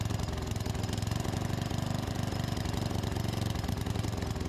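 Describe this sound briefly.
Riding lawn tractor engine idling steadily.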